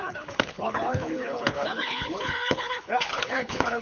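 Metal demolition tools striking concrete: a few sharp knocks spaced irregularly, among men's voices.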